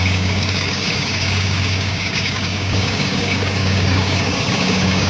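Rice combine harvester running steadily as it cuts through the crop: a low engine hum under a constant whirring haze, growing slightly louder as the machine comes closer.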